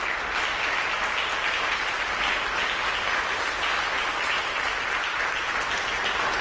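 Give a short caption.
An audience applauding steadily and loudly in a hall.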